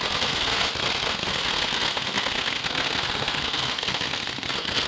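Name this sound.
firecrackers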